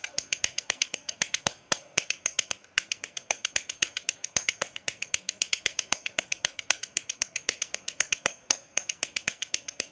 Montreal: Rue St. Catherine - Rue St. Catherine
equipment used: Nagra Ares MII
Spoon Player busking in the street